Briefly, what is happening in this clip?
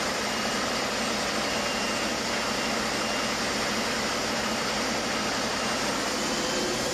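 Cummins X15 inline-six diesel engine running steadily on a test stand.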